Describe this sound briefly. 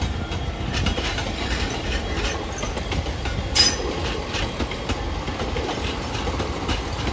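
GB Railfreight Class 66 diesel locomotives pass with their two-stroke V12 engines running, and a train horn sounds.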